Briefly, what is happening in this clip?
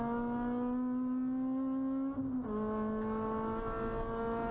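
Toyota Celica T-Sport's 1.8-litre 2ZZ-GE VVTL-i four-cylinder engine heard from inside the stripped cabin, driven hard on a race track.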